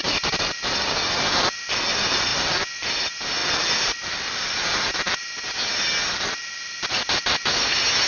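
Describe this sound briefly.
A hand turning tool cutting a softwood blank spinning on a wood lathe: a hissing scrape of shavings coming off in repeated passes with short breaks between them, over a faint steady whine of the lathe.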